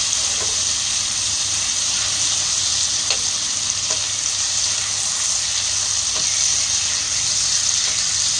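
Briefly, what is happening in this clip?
Butter melting and foaming in a hot frying pan, sizzling steadily.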